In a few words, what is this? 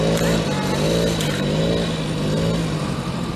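quad bike engine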